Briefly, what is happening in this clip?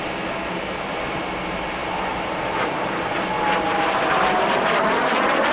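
Aero L-29 Delfín jet trainer's single turbojet engine running, the jet noise growing steadily louder.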